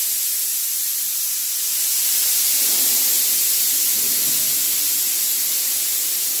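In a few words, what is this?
impact wrench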